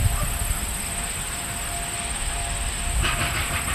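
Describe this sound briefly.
Distant steam train working its way along the line, heard faintly under gusts of wind buffeting the microphone.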